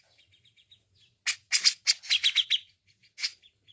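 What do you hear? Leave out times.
Grey-cheeked bulbul (cucak jenggot) singing.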